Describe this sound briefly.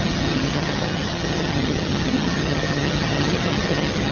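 Military helicopter's turbine engines running steadily on the ground: a low rumble with a faint high whine.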